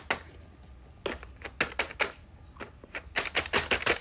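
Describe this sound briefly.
Silicone pop-it fidget bubbles being pressed with fingers.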